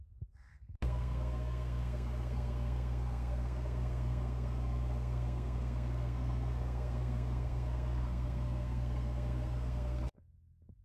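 JCB 3DX backhoe loader's diesel engine running at a steady speed, heard from inside the cab while driving. It cuts in abruptly about half a second in and cuts off suddenly near the end.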